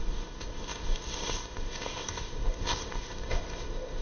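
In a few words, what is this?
footsteps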